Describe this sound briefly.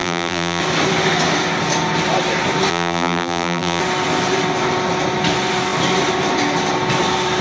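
CX-YGF high-speed eye drop filling, plugging and capping machine running steadily: a constant mechanical noise with a steady hum through it.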